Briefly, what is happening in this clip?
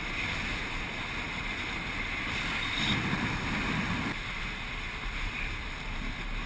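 Wind rushing over the microphone of a land yacht sailing fast across a hard dry lakebed, mixed with the steady hiss and rumble of its wheels rolling. A few sharp clicks and knocks from the craft break through.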